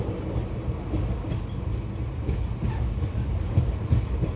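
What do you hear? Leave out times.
Passenger coach running along the track, heard from its open doorway: a steady rumble of wheels on the rails with occasional sharper clicks.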